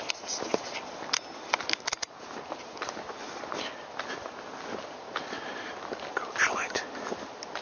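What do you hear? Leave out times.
Footsteps and handling rustle of one person walking.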